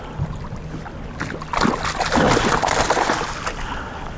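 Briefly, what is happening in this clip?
A hooked flounder splashing at the surface beside a kayak and being scooped into a landing net.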